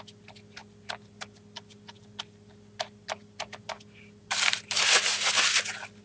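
Hand pressing a sheet of paper down onto shaving cream in a plastic tub: faint scattered clicks and small crackles. About four and a half seconds in comes a louder rustling rub lasting about a second and a half.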